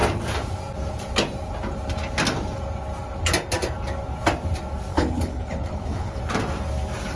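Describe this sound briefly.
Metal baking trays clanking and scraping against a deck oven's steel shelves as they are worked with a long peel: many sharp knocks at uneven intervals. Under them runs a steady machine hum.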